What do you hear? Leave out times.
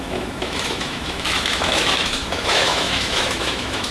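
Birds at a backyard suet feeder.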